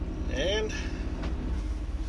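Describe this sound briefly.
Semi-truck diesel engine idling steadily, heard from inside the cab.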